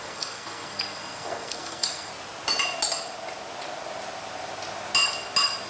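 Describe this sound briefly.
Spoons and chopsticks clinking against bowls and a metal serving pan while people eat, in scattered clusters of quick, ringing clinks over a steady background hiss.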